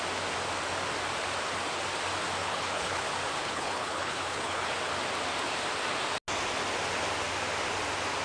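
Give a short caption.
Steady rush of flowing water, like a river pouring over a weir.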